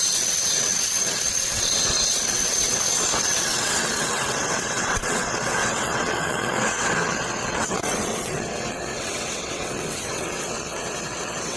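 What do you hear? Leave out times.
Gas cutting torch flame hissing steadily as it heats steel red-hot inside a small makeshift furnace, with two brief drop-outs.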